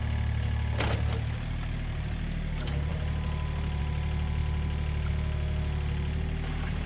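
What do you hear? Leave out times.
Mini excavator's diesel engine running steadily while the machine digs.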